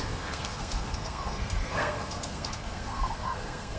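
A bird calling faintly in the background, two short calls about three seconds in, over quiet outdoor background noise, with faint small ticks from the light fixture's parts being handled.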